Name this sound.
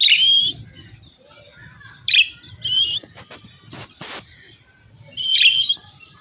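budgerigar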